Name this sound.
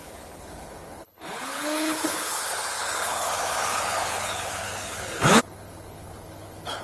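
electric drill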